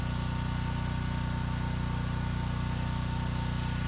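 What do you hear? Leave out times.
Steady machine hum with a pulsing low drone, like a small engine running without change. A few light knocks.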